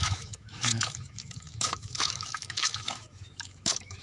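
A long-handled digging hoe (kodal) chopping and levering into wet clay mud: several irregular wet chops and squelches, roughly a second apart, as a swamp-eel burrow is dug open.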